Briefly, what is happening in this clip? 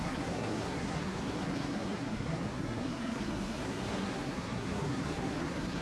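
Steady wash of wind and surf, with wind buffeting the microphone.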